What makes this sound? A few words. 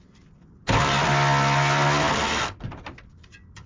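power tool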